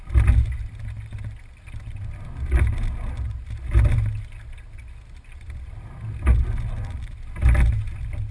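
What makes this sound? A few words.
rowing boat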